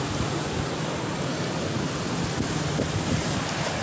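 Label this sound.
waves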